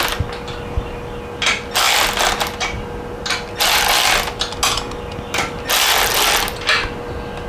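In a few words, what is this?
ratchet wrench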